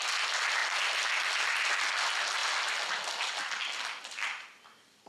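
Audience applauding, the clapping dying away and stopping about four and a half seconds in.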